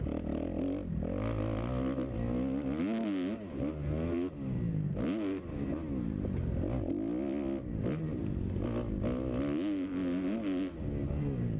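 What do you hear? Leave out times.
2011 Kawasaki KX250F's four-stroke single-cylinder engine, ridden hard on a dirt motocross track and heard from the rider's helmet. Its pitch rises and falls over and over as the throttle is opened and shut and the gears change.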